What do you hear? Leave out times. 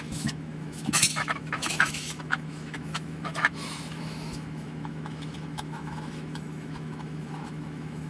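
Light metallic clicks and taps of small hand tools, screws and parts being handled while the chassis plate of an RC buggy is unscrewed with a hex driver. The clicks come in scattered clusters over a steady low hum.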